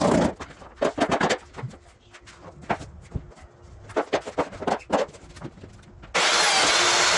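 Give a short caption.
Luxury vinyl planks being fitted: a scatter of sharp taps, knocks and clicks as planks and tools meet the floor.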